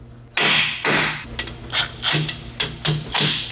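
Cast-iron main bearing caps being set down onto the main saddles of a Chevy 400 small-block over the crankshaft: a string of sharp metal clanks and taps with short ringing tails, about eight of them in three seconds, starting about half a second in.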